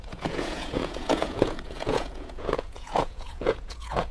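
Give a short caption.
Crushed ice chewed close to the microphone.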